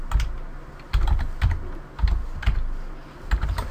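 Computer keyboard being typed on: a run of irregular keystrokes with short pauses between them, as a short file name is entered.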